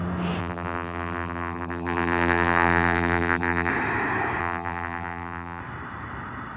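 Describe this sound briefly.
A car passing on the street.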